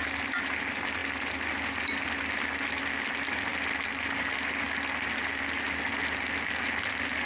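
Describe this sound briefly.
Food sizzling in a hot pan as it is stir-fried, with a utensil clinking sharply against the pan now and then.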